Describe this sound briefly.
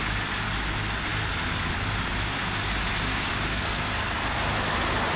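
Heavy-equipment diesel engines running steadily as a Cat 311D LRR excavator works a dirt screener.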